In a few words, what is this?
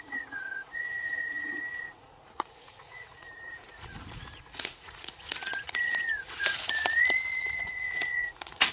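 hoe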